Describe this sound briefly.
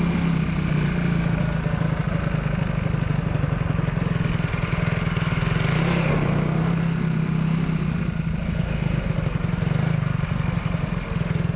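Racing kart engine driving through a cone slalom, heard close up from on board. It holds a steady pitch for long stretches.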